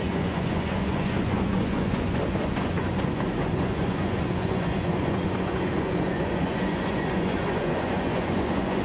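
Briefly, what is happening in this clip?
Freight train tank cars and covered hopper cars rolling past close by on steel wheels, a steady rail noise throughout.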